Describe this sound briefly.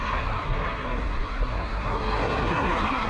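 A car passes the bicycle.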